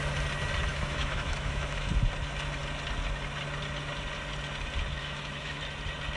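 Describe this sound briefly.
A New Holland T7.230 tractor's six-cylinder diesel engine running steadily under load while it pulls a five-furrow plough.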